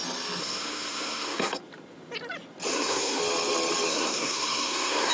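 Cordless drill running in two steady whining runs, a shorter one then a longer one, drilling rivet holes through the aluminum boat deck, with a sharp click as the second run ends.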